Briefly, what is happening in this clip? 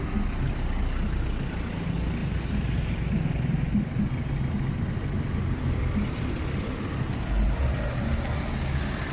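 Road traffic: a steady low engine rumble.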